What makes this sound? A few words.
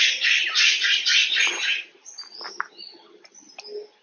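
animal calls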